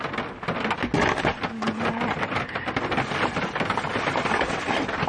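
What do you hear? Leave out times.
Heavy rain pattering on the roof of a camper van, a dense steady crackle of drops. A few louder knocks or rustles stand out.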